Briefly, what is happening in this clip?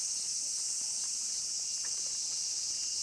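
Cicadas buzzing in a steady, high, unbroken drone.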